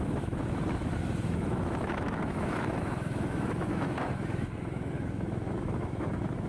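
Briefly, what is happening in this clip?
Royal Enfield Classic 350's single-cylinder engine running steadily as the motorcycle cruises along the road, mixed with wind rush on the microphone.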